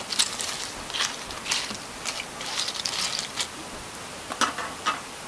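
Clam shells clicking and clinking against each other and a metal frying pan as steamed Manila clams are stirred with tongs: a run of irregular sharp clicks, thickest about halfway through.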